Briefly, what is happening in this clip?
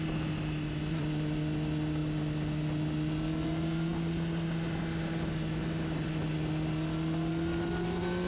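Honda sport motorcycle engine under way, its note rising and falling with the throttle.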